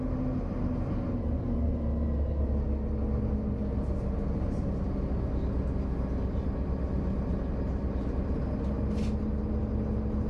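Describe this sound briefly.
Karosa Citybus city bus driving, heard from inside the passenger cabin: a steady engine drone over road rumble.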